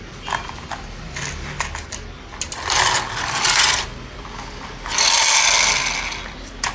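Pull-string toy scooter being run: the cord is pulled and the toy's plastic gear mechanism runs in two bursts of about a second each, a little before the middle and again about five seconds in, among light clicks of the plastic toy knocking on a wooden table.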